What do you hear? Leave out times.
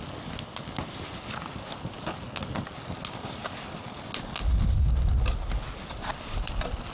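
Small wood fire of feather sticks and split kindling crackling.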